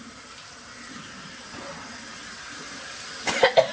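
Kitchen faucet running steadily into a sink, growing slightly louder, as a person rinses out their mouth under it. Near the end come a few short, sharp vocal sounds.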